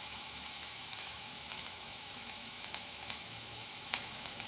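Hot oil sizzling in a nonstick frying pan as curry leaves, chopped ginger and garlic fry in it: a steady hiss with a few sharp pops of spluttering oil.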